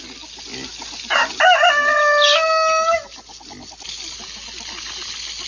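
A rooster crows once, starting about one and a half seconds in: a stepped cock-a-doodle-doo lasting nearly two seconds, the loudest sound here. Under it and after it, a steady hiss of water spraying from a garden hose onto the ground and the pig.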